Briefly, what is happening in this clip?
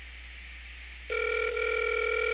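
Telephone ringback tone on an outgoing call.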